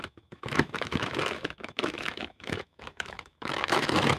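Plastic parts packet crinkling and rustling in a series of irregular bursts as it is handled and opened.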